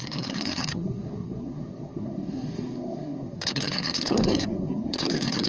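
Steady low rumble of outdoor field audio, with a single heavy thump about four seconds in. A high hiss cuts in and out abruptly three times.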